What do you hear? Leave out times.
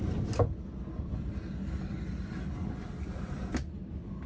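Handling on a workbench: scattered knocks and clicks over a steady low background noise.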